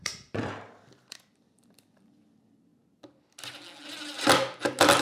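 A few short sharp clicks, then about three and a half seconds in a cordless impact driver starts up, driving a screw through a metal drawer runner into plywood, loudest in several bursts near the end.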